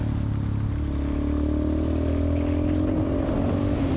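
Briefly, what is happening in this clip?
Yamaha XTZ 250's single-cylinder four-stroke engine running steadily under way.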